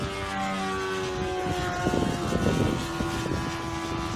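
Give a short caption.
Sportster 60 RC model airplane's engine and propeller buzzing steadily in flight.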